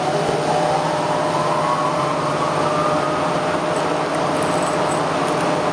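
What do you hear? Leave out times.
EF66 electric locomotive standing with its equipment running.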